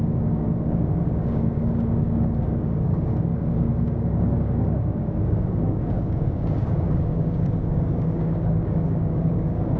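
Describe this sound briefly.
Hino QKG-LV234N3 city bus under way, its engine and drivetrain running steadily as a deep drone.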